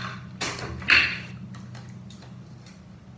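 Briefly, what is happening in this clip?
A few short clicks and taps from small objects being handled close to the microphone.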